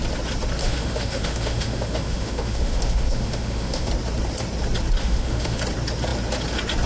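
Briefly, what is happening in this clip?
Distant thunder, heard from inside through a bedroom window.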